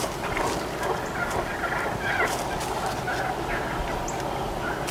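Wild turkeys calling in the woods: many short overlapping calls, with a few sharp clicks scattered through.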